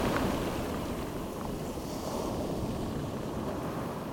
Criel-sur-Mer, France - The sea at Mesnil-Val beach
Sound of the sea, with waves lapping on the pebbles, at the Mesnil-Val beach during high tide. Lot of wind and lot of waves !